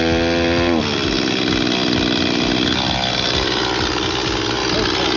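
A handheld small-engine power tool for clearing land, running at high revs. For about a second it holds a high, clear pitch, then the pitch drops and it runs on steadily under load.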